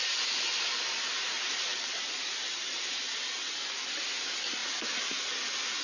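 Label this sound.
model train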